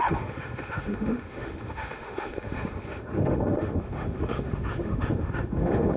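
A dog gives one short, sharp bark about a third of half a second in. Low rushing noise swells up briefly around three seconds in and again near the end.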